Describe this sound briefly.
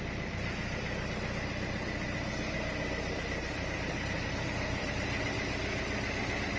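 A minibus's engine idling steadily, heard from inside the passenger cabin, with a steady high whine over the low hum.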